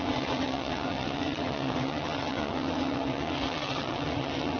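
Plastic film squeezing machine running, pressing washed plastic film out of its discharge: a steady mechanical drone with a constant hum.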